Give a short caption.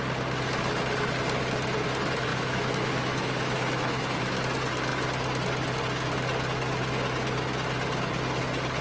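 Self-propelled beach cleaner running steadily: its engine drives the shaking debris sieve, sifting sand and leaves, with a constant low hum under a steady hiss.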